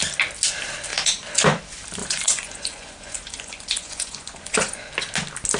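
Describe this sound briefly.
Sticky slime being kneaded and squeezed by hand, making irregular soft wet clicks and pops.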